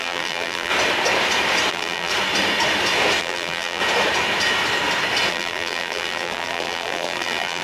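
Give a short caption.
A freight train of covered hopper cars rolling past close by: steady wheel-on-rail noise.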